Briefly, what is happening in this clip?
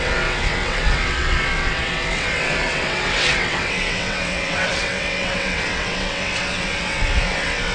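Corded electric pet hair clipper running steadily as it shears a Pomeranian's coat, a continuous motor buzz whose pitch shifts slightly now and then.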